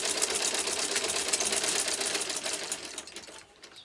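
Hand-cranked sewing machine running, its needle stitching in a rapid, even clatter. It slows and stops about three and a half seconds in.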